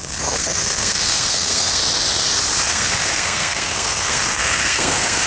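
Two strips of thin-sliced bacon sizzling on a hot flat-top griddle. The sizzle starts as they are laid on the steel and builds over the first second, then holds steady.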